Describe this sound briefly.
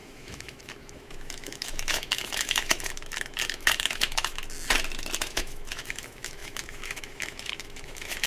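Foil wrapper of a Panini Prizm football card pack crinkling and tearing in the hands as it is opened, in two bouts of dense crackling.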